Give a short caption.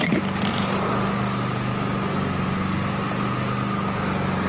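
A steady low mechanical hum runs throughout.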